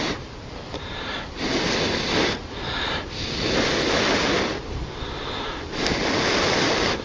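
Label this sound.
blowing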